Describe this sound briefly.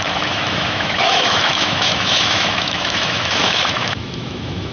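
Fries dropped into hot oil in a cast-iron Dutch oven.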